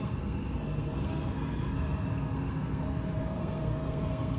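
Steady jet aircraft noise on an airport apron: a dense low rumble with a thin, steady tone running through it.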